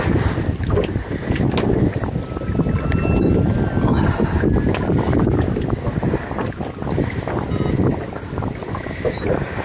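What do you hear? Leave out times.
Wind buffeting the microphone on a small boat at sea, with water sloshing against the hull.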